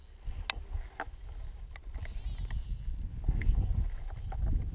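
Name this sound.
wind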